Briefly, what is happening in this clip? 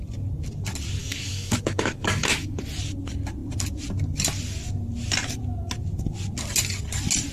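Geometry-box instruments, a metal compass and plastic set squares, clicking and clattering in irregular sharp taps as they are fitted back into the red plastic tray of a tin geometry box.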